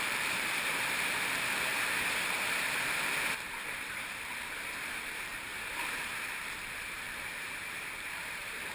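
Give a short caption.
Underground stream rushing and splashing over rocks and small cascades, a steady rush of water.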